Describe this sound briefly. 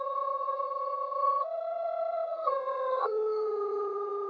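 Wolves howling: long, held howls in two overlapping voices.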